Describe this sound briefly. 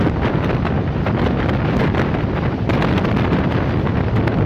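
Wind buffeting the microphone at an open train window, over the steady running noise of a moving passenger train on the rails.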